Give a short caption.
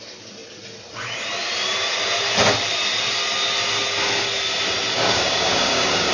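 Electric mixer whipping cream with powdered sugar.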